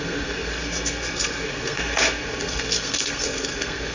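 Trading cards and a foil card-pack wrapper being handled, making light rustles and clicks, with one sharper crackle about two seconds in. A steady low hum runs underneath.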